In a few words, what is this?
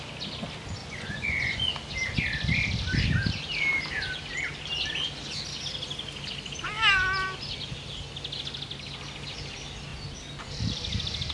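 cat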